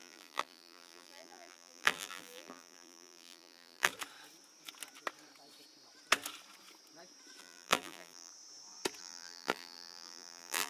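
Irregular chopping blows, about one every one to two seconds, each a sharp knock.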